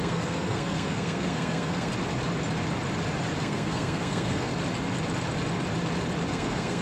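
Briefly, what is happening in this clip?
Cat 140M3 motor grader's front blade, fitted with triangle-toothed bit boards, scraping along an ice-covered gravel road and shattering the ice: a loud, steady grinding noise over the grader's diesel engine.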